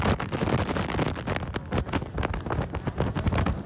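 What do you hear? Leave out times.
Heavy wind buffeting the microphone on the deck of a boat under way, a loud, gusty rumble with irregular hard gusts.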